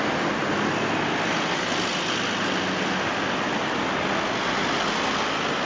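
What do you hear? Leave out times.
Street traffic noise: motor vehicles passing on a city road in a steady wash of sound.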